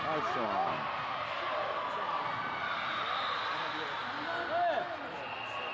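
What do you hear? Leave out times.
Indoor volleyball rallies in an echoing gym: the ball being struck, sneakers squeaking on the court, and spectators and players talking and calling out throughout. A few short high whistle blasts come from the referee between points.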